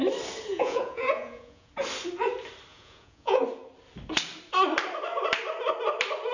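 Wordless vocal sounds, in broken sobbing bursts in the first half, then a sustained hum muffled behind tape over the mouth. Sharp hand claps, spaced well under a second apart, join it about two-thirds of the way in.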